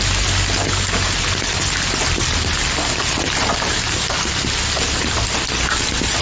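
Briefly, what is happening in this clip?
Steady rain, with many individual drop hits heard separately.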